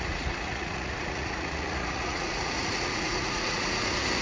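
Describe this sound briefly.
Go-kart engine running hard as the kart laps the track, heard on board: a steady drone over a heavy low rumble, with scattered short knocks.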